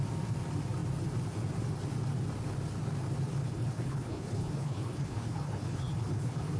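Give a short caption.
Vegetable washing and peeling machine running loaded with carrots: a steady motor hum under a constant noisy wash of water and tumbling produce.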